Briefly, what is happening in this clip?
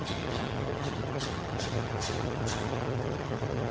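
Steady low rumble of motor-show hall background noise.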